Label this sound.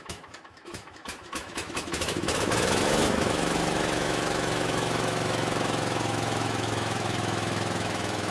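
small engine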